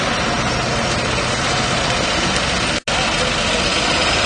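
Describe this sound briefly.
Steady outdoor rumble of idling coach engines, with a low, even hum under a broad wash of noise.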